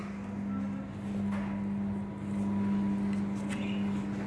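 A steady low electrical machine hum, with a few short knocks as a rack of lamb ribs is flipped over and set down on a plastic cutting board.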